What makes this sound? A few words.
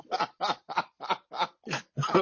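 laughter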